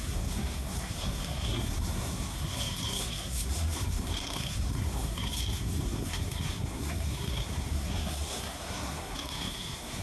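Long-haired tabby cat purring steadily while being stroked. The purr weakens about eight and a half seconds in.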